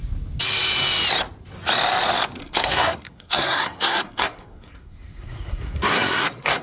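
Cordless drill driving screws to fasten steel roof trim, run in about six short bursts, the first the longest with a rising whine as the motor spins up.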